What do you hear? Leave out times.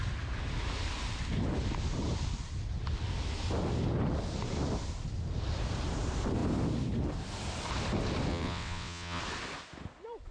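Wind rushing over the camera microphone during a downhill ski run, with the skis scraping through snow.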